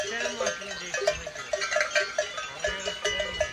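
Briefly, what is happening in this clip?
Many bells on a passing flock of sheep and goats clanking irregularly and overlapping.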